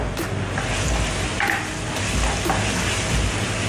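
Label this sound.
frying garlic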